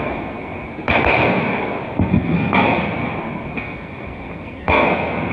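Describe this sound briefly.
Aerial fireworks bursting out of sight.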